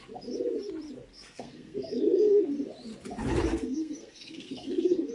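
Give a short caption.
Domestic pigeons cooing over and over, with rapid high chirping running above the coos. A few sharp knocks are heard along the way.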